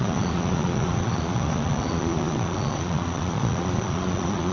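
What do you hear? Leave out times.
Insects chirping.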